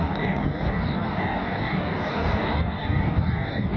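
Wind buffeting the phone's microphone: a loud, uneven low rumble. A faint chirping call repeats in the background.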